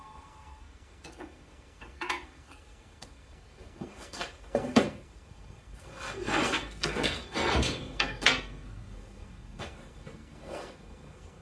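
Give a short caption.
Steel pins and die clinking and clanking against the frame of a 12-ton hydraulic pipe bender as they are pulled and reset.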